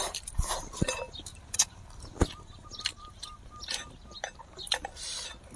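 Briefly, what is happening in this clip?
Close-up eating sounds of spicy instant noodles and lettuce: slurping, chewing and crunching, with many short, sharp mouth smacks and clicks.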